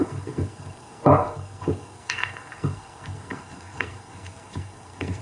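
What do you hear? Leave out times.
Tools and small metal paintball-gun parts being handled and set down on a cloth-covered table: scattered clicks and knocks.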